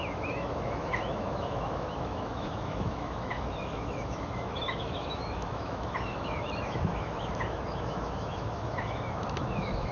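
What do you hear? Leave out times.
Small birds chirping and twittering on and off over a steady low background hiss and hum, with a couple of faint knocks.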